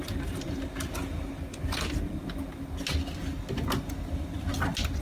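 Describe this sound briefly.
Scattered light clicks, taps and scuffling of one-month-old kittens at play, their paws and claws on a rug and hard floor, with a few louder bursts of scrabbling.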